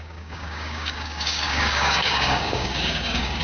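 A motorcycle passing close by, its engine noise swelling to a peak about two seconds in and then fading as it pulls away, over a steady low rumble.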